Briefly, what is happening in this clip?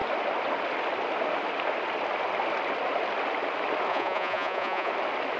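Small shallow stream running over rocks and a low cascade: a steady rush and splash of water that does not change.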